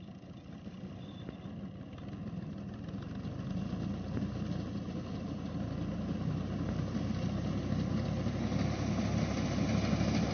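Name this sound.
tractor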